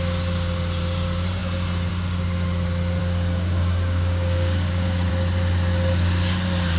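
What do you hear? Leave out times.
Komatsu PC210 hydraulic excavator's diesel engine running steadily under working load while the machine digs sand and loads it into a dump truck. A low engine drone, with a faint steady higher tone above it.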